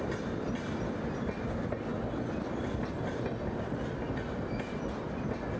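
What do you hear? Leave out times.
Indian Railways superfast express train running past at speed close by: a steady, loud rumble of wheels on the track with clickety-clack, and now and then a short, sharp metallic tick from the wheels and rails.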